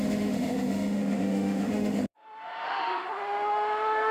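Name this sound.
car engine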